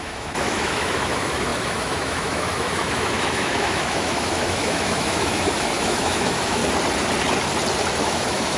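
Small rocky forest stream rushing and splashing over stones in little cascades, a steady water noise that steps up in loudness about half a second in.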